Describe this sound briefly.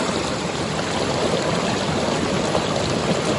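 Shallow stream running over rocks and stones: a steady rush of flowing water.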